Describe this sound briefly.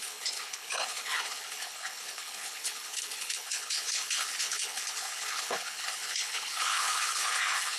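Spaghetti being tossed with tongs in a simmering pot of white-wine clam sauce: a soft wet sizzle with scattered clicks of the tongs against the enamelled pot.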